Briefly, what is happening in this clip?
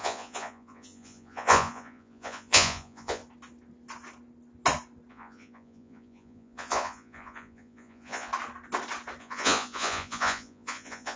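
Irregular knocks, clicks and scrapes of metal and plastic parts as hands work inside a top-load washer's cabinet on its suspension rods.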